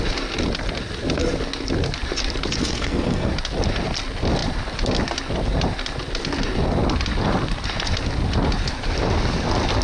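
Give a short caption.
Mountain bike riding along a rough dirt singletrack: a steady run of tyre noise on the ground with many small rattles and knocks from the bike over bumps and rocks.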